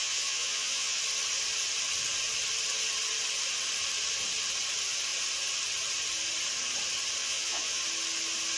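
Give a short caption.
Food sizzling steadily in a frying pan as it is stirred, with several light knocks of a utensil against the pan.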